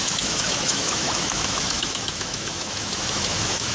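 Water dripping and splashing back into a plastic basin as a pufferfish is lifted out of it: a quick run of small patters over a steady hiss, thinning out after about two and a half seconds.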